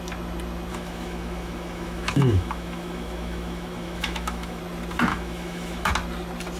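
A handful of sharp clicks and taps of a ballpoint pen and screwdriver tip against the plastic rear hatch handle trim and the tape over it, the loudest about two and a half seconds in, over a steady low hum.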